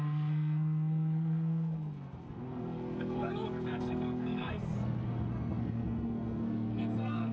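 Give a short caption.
Turbocharged 1JZ-GTE VVTi inline-six engine heard from inside the cabin, driven through the gears: the engine note holds steady at moderate revs.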